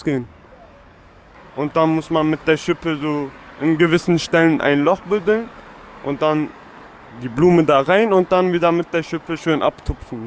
Schwedenstrasse, Wedding Berlin
Man describing how to plant a flower garden around a street tree.
Berlin, Germany